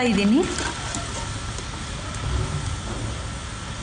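Hot oil sizzling steadily and low around cabbage Manchurian balls deep-frying in a kadai, with a light click about a second in.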